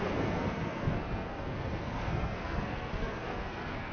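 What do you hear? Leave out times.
White-water rapids of the Ganges rushing and churning around an inflatable raft, a loud, steady wash of water noise with wind rumbling on the camera's microphone.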